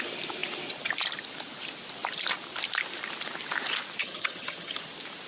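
Scattered crisp crackles and snaps, several a second, as a dog pushes through stiff reed stems and mud at a pond's edge. They begin about a second in and die away near the end.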